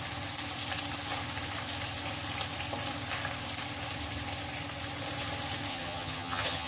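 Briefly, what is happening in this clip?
Suji idli rounds frying in a little oil in a kadhai: a soft, steady sizzle with light crackling.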